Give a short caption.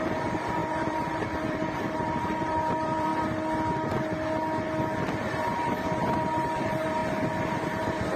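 Train running at speed with the steady rush and rumble of the coaches, while the WAP7 electric locomotive's horn sounds.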